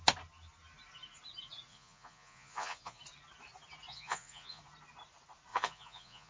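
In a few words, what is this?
pole pruner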